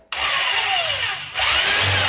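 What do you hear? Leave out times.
Corded electric drill running under load in two long runs with a short stop between, its motor whine repeatedly dipping and recovering in pitch as the bit bites.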